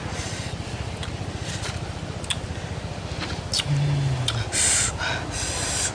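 A person eating grilled fish: sharp lip-smacking clicks and chewing, with a short low "mm" hum about three and a half seconds in, followed by louder crunching chews. A steady low hum runs underneath.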